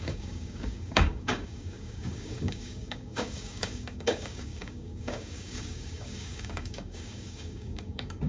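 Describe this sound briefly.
Dishwasher door pushed shut and its control-panel buttons pressed: a series of clicks and knocks.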